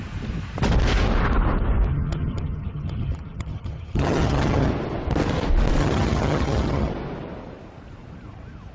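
Explosion blasts: a sudden blast about half a second in and another a few seconds later, each rumbling away slowly over a few seconds.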